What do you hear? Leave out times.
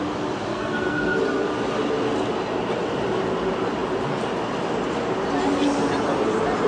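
Manchester Metrolink T68 trams running on street track, their wheels squealing in high, shifting tones on the curves, over a steady hum of city street noise.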